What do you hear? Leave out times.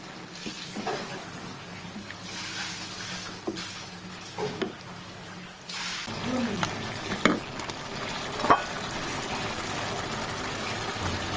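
Squid frying in a wok of spice paste, sizzling steadily while a wooden spatula stirs it, with scattered knocks and scrapes of the spatula against the pan.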